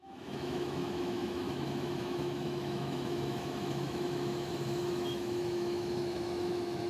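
Grove GMK5300L all-terrain mobile crane driving along a road, its engine giving a steady drone with a constant humming tone. The sound cuts in just after the start.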